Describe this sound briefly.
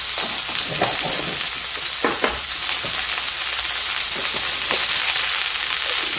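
Rib steak searing in fat and a little olive oil in a hot cast iron skillet under a mesh splatter screen: a steady sizzle with scattered pops and crackles.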